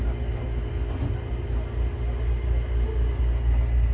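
Steady low hum inside a stopped Bombardier Innovia Metro 300 (ART Mark III) SkyTrain car, with a faint steady tone from its onboard equipment above the hum.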